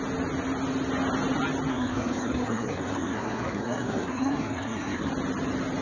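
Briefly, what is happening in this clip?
Floodwater rushing across a factory floor, with a steady machine hum running underneath.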